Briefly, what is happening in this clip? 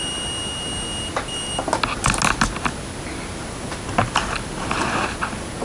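Multimeter continuity tester beeping.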